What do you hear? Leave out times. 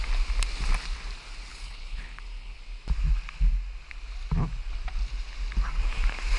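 Whitewater rapids rushing and splashing around a kayak, heard close up from a camera on the boat, with a steady low rumble.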